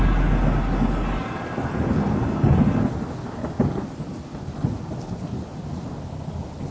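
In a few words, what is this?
rumble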